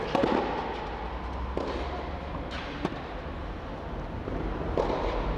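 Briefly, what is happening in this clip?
A tennis ball struck back and forth with rackets in a clay-court rally.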